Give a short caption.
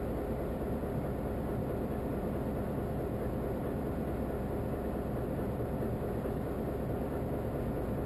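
Taiwan Railways diesel locomotive standing with its diesel engine idling, a steady, unchanging engine drone.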